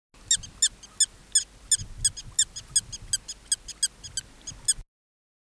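Black-tailed prairie dog giving a rapid series of short, high-pitched chirping calls, about four a second, stopping suddenly near the end.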